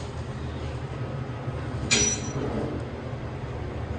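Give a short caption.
Montgomery traction elevator cab travelling down, a steady low rumble of the ride heard from inside the car.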